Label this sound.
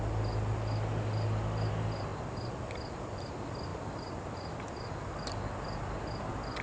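cricket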